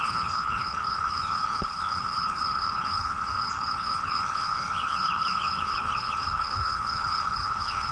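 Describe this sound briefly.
Chorus of 17-year periodical cicadas: a steady, unbroken drone.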